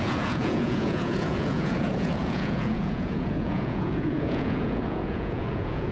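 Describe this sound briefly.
Aircraft engine noise from a military Heritage Flight formation breaking away overhead, heard from the ground.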